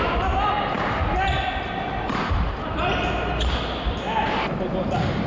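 Badminton footwork on a sports hall court: court shoes squeaking in short irregular chirps and feet thudding on the floor, with the occasional sharp racket hit on a shuttle.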